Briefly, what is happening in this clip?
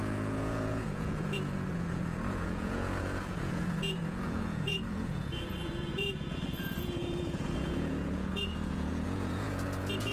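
Motorcycle engine under way in traffic, its pitch rising and falling as it accelerates and eases off.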